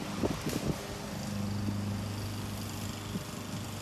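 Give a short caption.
Honda walk-behind push mower's single-cylinder engine running steadily under load as it cuts thick grass, heard from across the street.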